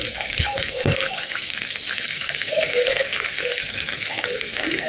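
Steady rain falling on wet pavement, an even hiss speckled with the patter of drops. One sharp click about half a second in.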